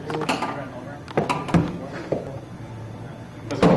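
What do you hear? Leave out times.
Several sharp knocks and bangs echo off hard hallway walls during a bat-and-ball game in play.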